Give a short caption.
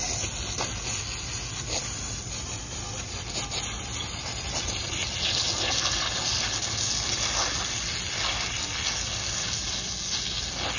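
Garden hose spray nozzle shooting a steady jet of water onto soil and an aluminum anthill casting, washing the dirt off it.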